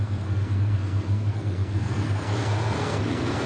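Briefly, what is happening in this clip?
A pack of dirt-track street stock race cars at racing speed, several engines running hard together and revving up and down in pitch through the turns.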